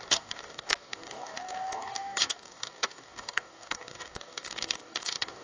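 Scattered sharp clicks and clinks of locking pliers and hands working the brake fluid reservoir's hose clamp loose, plus a brief tone that rises and then holds about two seconds in.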